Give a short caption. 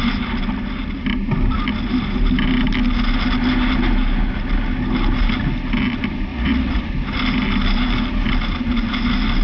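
Steady rush of wind and water on a sailing yacht under way, heeled over in a stiff breeze, with a low rumble throughout.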